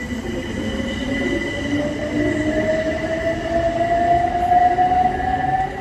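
Electric train pulling away, its traction motors whining in a tone that rises steadily as it gathers speed, over a low running rumble.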